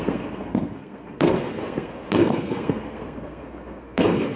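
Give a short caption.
Multi-shot fireworks cake firing shot after shot.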